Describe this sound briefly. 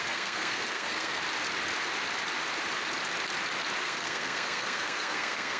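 Steady rain falling on leaves and bare wet ground, an even hiss that doesn't let up.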